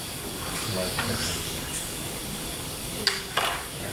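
Room noise in a lecture hall with faint, scattered voices from the audience and a brief click about three seconds in.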